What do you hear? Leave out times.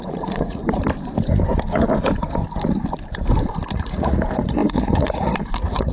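Water heard through a submerged camera: a muffled, shifting watery rush with many short clicks and pops scattered throughout.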